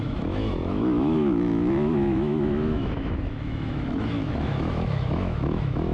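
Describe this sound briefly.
Yamaha 450 motocross bike's four-stroke single-cylinder engine ridden hard around a dirt track, revving up and falling back again and again as the throttle is opened and closed through the corners and jumps.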